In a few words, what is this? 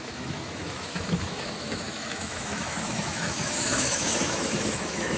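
model train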